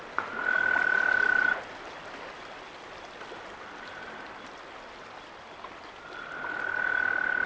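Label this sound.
frog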